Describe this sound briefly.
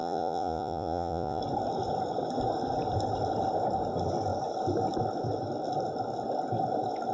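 Muffled underwater ambience heard through a camera housing: a steady watery rush and rumble, with a few faint steady high tones above it.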